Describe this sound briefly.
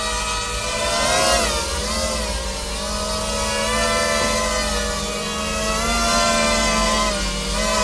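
Mini racing quadcopter's four small brushless motors (RCX 1804, 2400KV) with 5-inch three-blade props whining, the pitch gliding up and down again and again as the throttle changes, lifting the quad off the deck into a low hover.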